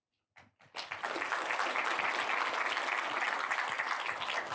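Audience applauding, a dense steady clapping that starts about half a second in.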